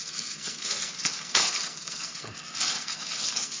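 Seasoning shaken from a shaker container over fish on foil: a string of dry rattling shakes of the granules, the strongest about one and a half seconds in.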